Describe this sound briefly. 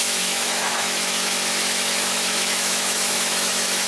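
Pressure washer running steadily, its motor and pump humming under the hiss of the high-pressure jet spraying caked mud off a car's bodywork.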